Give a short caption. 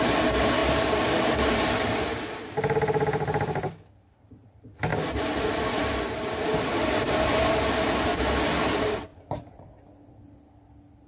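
Hand-cranked drum carder being turned.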